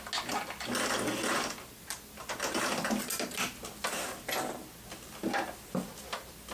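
Vintage Singer 503A sewing machine turned slowly by hand at the handwheel while stitching over a zipper: irregular mechanical clicks and short rattles with no motor running.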